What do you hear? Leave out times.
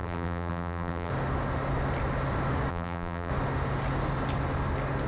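Steady wind rush over an onboard camera on a flying-wing RC plane in cruise, with the constant hum of its electric pusher motor and propeller running at an even speed.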